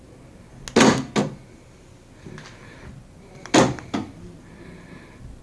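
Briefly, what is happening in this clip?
Aftermarket electric door lock actuator on a bare C3 Corvette door, worked by a key-fob remote.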